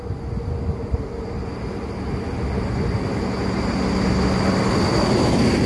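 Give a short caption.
SNCF X 73500 diesel railcar arriving at the station, its engine and wheels on the rails growing steadily louder as it draws near and passes.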